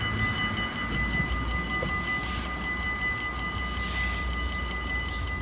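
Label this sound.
level crossing bell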